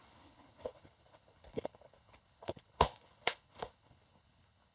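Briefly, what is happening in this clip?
An action figure's cardboard window box being opened by hand: a fingernail picking at the tape seals with scattered clicks and taps.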